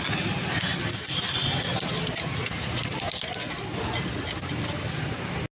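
Irregular light clicks and crackles, sharp and scattered, over a faint steady background; the sound cuts off abruptly near the end.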